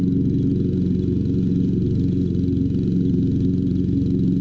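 Toro Super Recycler walk-behind mower's 159cc overhead-valve Toro TXP engine running at a steady speed.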